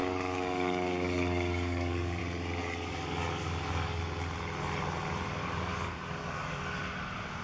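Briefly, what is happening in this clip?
Single-engine Cessna's piston engine and propeller at climb power just after takeoff, growing louder as it approaches.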